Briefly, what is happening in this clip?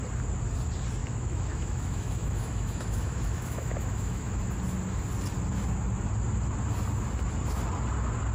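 Steady high-pitched drone of insects calling, one unbroken tone, over a low rumble.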